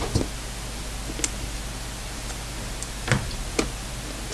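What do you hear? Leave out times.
Scattered light clicks and knocks of a plastic enclosure's snap-on lid being handled and pulled off.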